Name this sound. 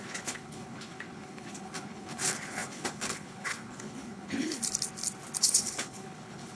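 hard drive platter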